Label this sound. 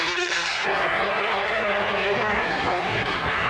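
racing motorcycle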